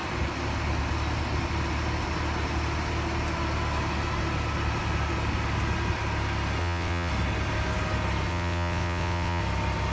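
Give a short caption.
John Deere 400 garden tractor's engine running steadily while the front loader and grapple are worked.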